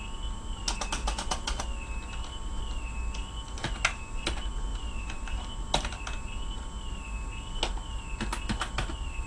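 Typing on a computer keyboard: a quick run of keystrokes about half a second in, then scattered single key clicks.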